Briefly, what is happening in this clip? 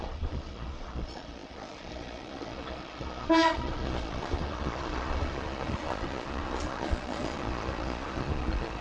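TransPennine Express Class 397 electric train passing at speed.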